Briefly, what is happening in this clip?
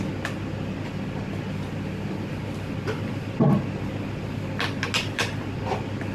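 Wooden tangram pieces clicking and knocking against each other and the wooden tray as the last two pieces are fitted into place by feel.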